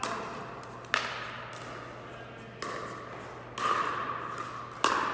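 Pickleball paddles striking the plastic ball: about four sharp pops a second or more apart, each ringing briefly in a large indoor hall.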